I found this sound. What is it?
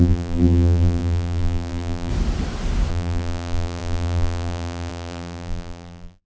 Thunder Clap
thunder, thunder-clap